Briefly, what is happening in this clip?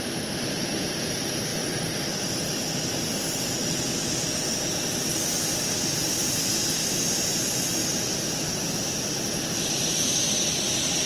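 Steady jet-turbine whine over a continuous rushing noise.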